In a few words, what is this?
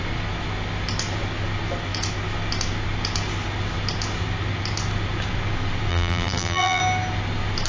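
computer mouse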